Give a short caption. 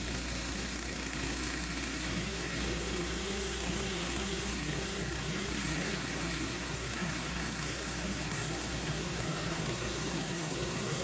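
MTD two-stage snowblower's Tecumseh engine running steadily under load while the auger and impeller chew through and throw heavy wet snow.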